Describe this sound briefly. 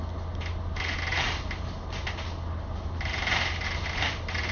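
Inside a moving Alexander Dennis Enviro500 MMC double-decker bus: the Cummins L9 diesel engine drones steadily under road and tyre noise, and the bus's interior fittings rattle and tick quickly as it travels along and down an expressway ramp.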